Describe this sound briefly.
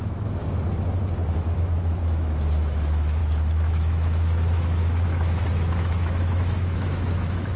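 Maybach HL42 six-cylinder petrol engine of a WWII German FlaK halftrack running steadily under way, a strong low drone.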